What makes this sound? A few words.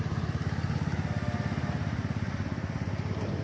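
miniature locomotive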